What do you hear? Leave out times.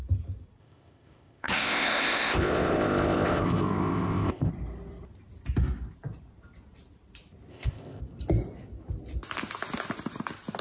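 Kitchen work sounds.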